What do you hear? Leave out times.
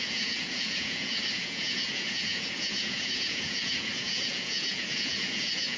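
Chorus of crickets chirping in an even, steady rhythm, with a higher trill that comes and goes.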